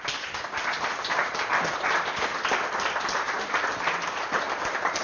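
Audience applauding: many hands clapping that break out all at once and keep going steadily.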